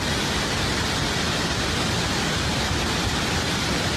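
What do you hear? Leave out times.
Massive torrent of floodwater released from a dam's emergency spillway, rushing and crashing down in a steady, unbroken roar of water.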